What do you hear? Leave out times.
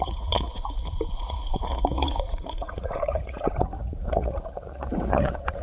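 Muffled underwater sea noise heard through a submerged camera: a low, continuous rumble and gurgling of water against the housing, with many small knocks and clicks.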